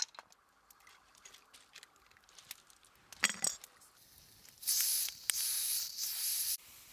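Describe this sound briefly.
Small wood fire under a cast iron cooking pot, crackling with scattered sharp pops and a few louder snaps.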